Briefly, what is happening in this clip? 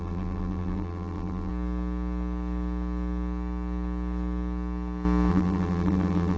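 Steady electrical mains hum with many overtones, coming through a live show's microphone and sound system, a sign of the faulty mic setup.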